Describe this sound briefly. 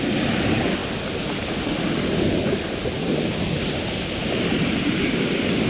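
Rushing stream water pouring over and between rocks in a small cascade, with a waterfall behind: a steady, even rush of water.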